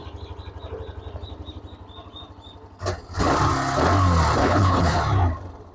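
Hero Xtreme 125R's single-cylinder 125cc engine idling with an even exhaust pulse. About two and a half seconds in it is revved in a few throttle blips for roughly two seconds, giving a smooth, bassy exhaust note, then it drops back to idle.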